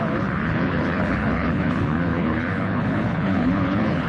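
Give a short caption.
Several motocross bikes racing together, their engines revving up and down and overlapping in a steady, loud buzz.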